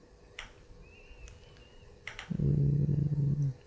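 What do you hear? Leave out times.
Sparse sharp clicks of a computer mouse as the page is scrolled.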